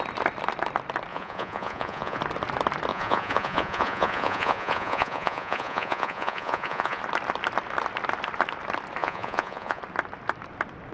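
Stadium crowd applauding, a dense patter of many hands clapping that thins out and dies away near the end.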